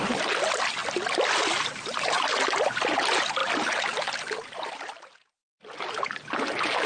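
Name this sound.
water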